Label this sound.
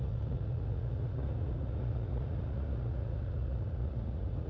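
motorcycle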